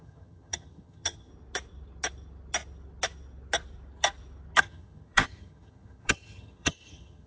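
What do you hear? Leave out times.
Hammer striking a steel brace pin into the wooden H-brace.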